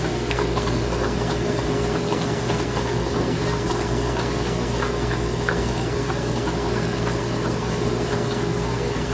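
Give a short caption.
A beagle lapping frothy milk from a plastic bowl, with steady wet lapping and slurping throughout. A steady low hum runs underneath.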